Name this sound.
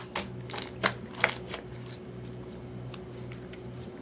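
slime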